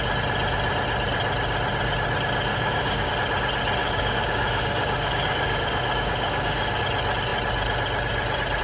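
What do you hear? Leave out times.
Class 220 Voyager's underfloor Cummins QSK19 diesel engine idling steadily, heard close beneath the car, with a steady high whine alongside.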